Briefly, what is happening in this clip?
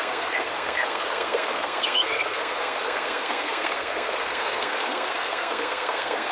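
A steady rushing hiss, like running water, with scattered short high chirps in small clusters several times, a few of them rising in pitch.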